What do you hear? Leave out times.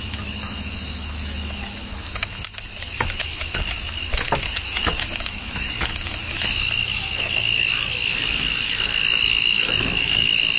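Night insects chorusing: a steady, unbroken high-pitched trill.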